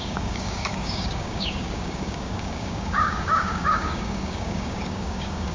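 A crow cawing three short times in quick succession about three seconds in.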